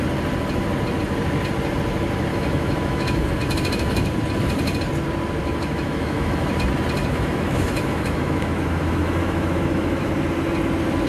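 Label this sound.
vehicle engine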